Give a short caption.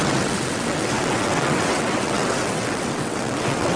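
Ocean surf: waves breaking and washing up a beach.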